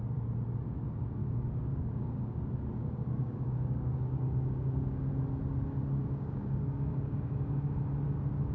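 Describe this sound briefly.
Car driving through a road tunnel, heard from inside the cabin.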